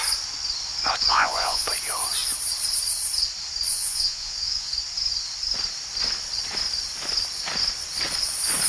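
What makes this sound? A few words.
footsteps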